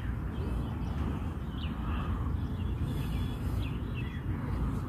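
Outdoor ambience: a steady low rumble with scattered faint bird chirps.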